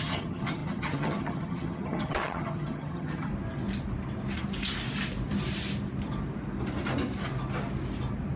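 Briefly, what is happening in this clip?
Handling sounds at a whiteboard while a printed sheet and a marker are worked with: scattered knocks and clicks and a few short rustles, over a steady low room hum.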